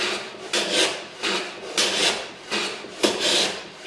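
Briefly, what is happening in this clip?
Hand plane shooting a face miter on a shooting board: a quick, steady run of back-and-forth strokes, each a rasping hiss of the blade shaving the mitred end of the workpiece, several starting with a sharp click.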